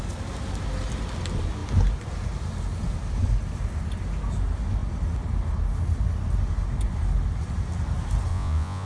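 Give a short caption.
Low, steady rumble of a car driving slowly, heard from inside the cabin, with a few short louder knocks.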